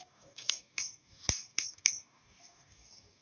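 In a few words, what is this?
clicks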